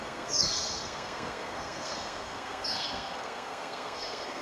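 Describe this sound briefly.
N700S Shinkansen train pulling out slowly over the station points, its running noise a steady rumble and hiss as it moves away.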